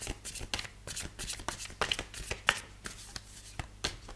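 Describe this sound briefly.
A deck of oracle cards being shuffled by hand.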